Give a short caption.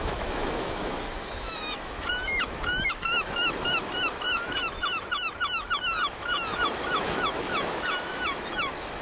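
Sea surf and wind on the microphone, rising and falling in surges.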